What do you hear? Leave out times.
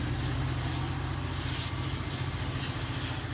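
NJ Transit commuter train pulling away from the station: a steady low hum with rolling rail noise that slowly fades as the train recedes.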